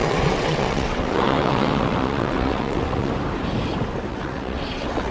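Sea waves washing against a shoreline rock, with wind buffeting the microphone. A couple of brief knocks near the start.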